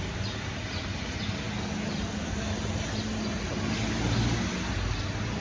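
A vehicle running: a steady low rumble with a faint held engine tone.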